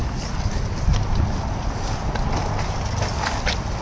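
Walking on a paved path while pushing a stroller: footsteps tapping over a low rumble of the stroller's wheels rolling.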